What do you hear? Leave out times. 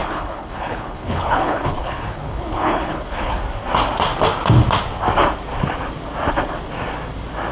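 Paintball markers firing across the field.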